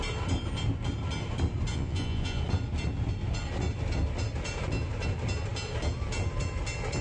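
A troupe of large dhol barrel drums beaten together in a fast, steady rhythm, about four strokes a second, with a deep booming low end and a metallic ringing above it.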